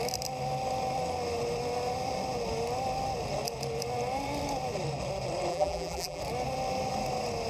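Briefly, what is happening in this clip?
Polaris RZR 800 side-by-side's twin-cylinder engine running under way on a dirt trail, its pitch rising and falling with the throttle over a low drivetrain rumble.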